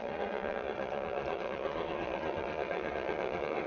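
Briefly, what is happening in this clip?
Lionel O gauge Pennsylvania USRA 2-8-8-2 model steam locomotive running with its freight train on three-rail track.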